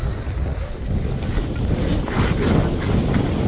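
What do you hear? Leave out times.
Wind buffeting a skier's camera microphone, a steady low rush that goes on without pause.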